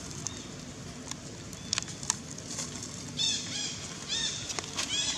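Short, high-pitched squeaking calls from a young long-tailed macaque, repeated in quick runs from about halfway through, each call rising and falling. A few sharp clicks come earlier.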